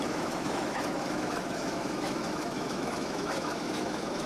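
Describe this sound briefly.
People's voices over steady background noise.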